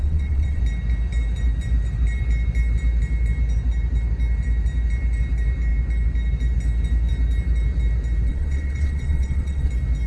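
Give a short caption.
Diesel locomotive air horn sounding three blasts, several notes at once.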